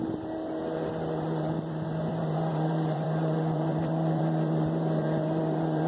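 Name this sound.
motor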